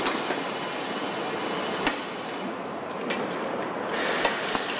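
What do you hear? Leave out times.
Car assembly-line machinery.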